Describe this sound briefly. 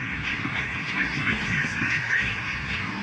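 Steady outdoor background noise with a low, uneven rumble of wind on the microphone and faint, indistinct voices.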